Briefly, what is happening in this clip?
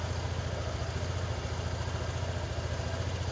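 Honda SH 125i/150i scooter's single-cylinder four-stroke engine idling steadily, warmed up past 60 °C, during an idle-mode exhaust emission test.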